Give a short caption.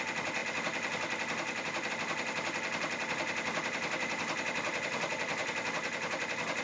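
A Brother Entrepreneur Pro X (PR1055X) 10-needle embroidery machine starting to stitch. A few sparse clicks come first.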